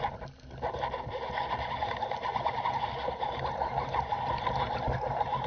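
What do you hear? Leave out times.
Underwater sound through an action-camera housing.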